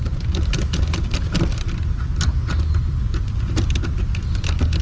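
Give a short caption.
Small clicks and taps of fingers and a screwdriver working wire terminals onto an AC condenser's contactor, over a steady low hum.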